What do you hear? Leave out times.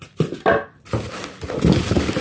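Plastic bubble wrap crinkling and a cardboard box rustling and scraping as a wrapped helmet is worked out of its shipping box, in short irregular bursts.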